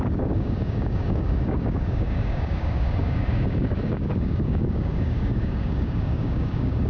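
Steady wind rushing over the microphone of a motorcycle riding at a steady speed, with engine and road noise underneath.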